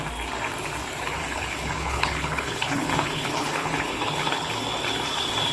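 Fish curry with okra and coconut milk bubbling in a clay pot: a steady soft crackle of simmering liquid, with a low hum underneath.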